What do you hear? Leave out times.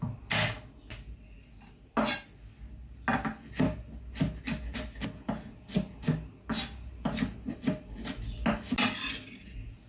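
Chef's knife chopping and mincing garlic and shallots on a wooden cutting board: irregular sharp knocks of the blade on the board, a few of them louder.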